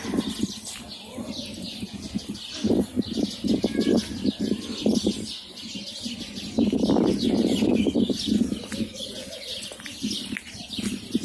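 Pigeons cooing in repeated bursts, with small birds chirping higher up. At the very start the last rising-and-falling wail of a car alarm cuts off.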